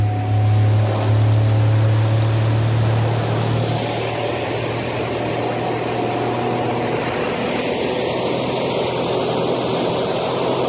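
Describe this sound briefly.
Speedboat engine running at speed, a steady low drone with the rush of water along the hull.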